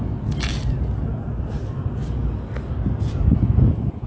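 Wind buffeting the phone's microphone: a steady low rumble that swells near the end, with a few faint clicks from the phone being moved.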